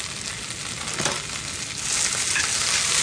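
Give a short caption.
Leafy greens stir-frying in oil in a frying pan.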